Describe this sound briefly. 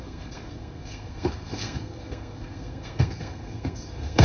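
An e-bike's shipping box and its packing being opened and handled.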